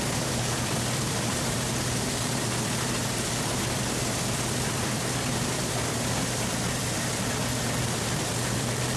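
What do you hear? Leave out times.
Case International combine harvester running while it cuts soybeans: a steady low engine hum under a constant broad rushing noise from the working header, reel and auger.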